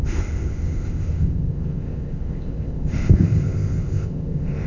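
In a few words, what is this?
breathing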